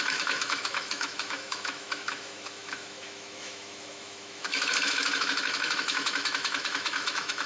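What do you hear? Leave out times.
SEL Junior 1530 toy steam engine running in short spurts of rapid ticking.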